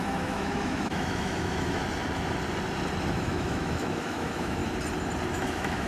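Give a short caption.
Heavy tracked excavators' diesel engines running steadily under hydraulic load, the Cat 320 working beside a Hyundai long-reach excavator mired in mud.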